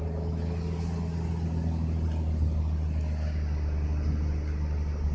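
Heavy truck's diesel engine running steadily with a deep, even low hum.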